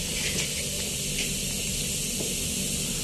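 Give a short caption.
Tabby kitten eating crackers.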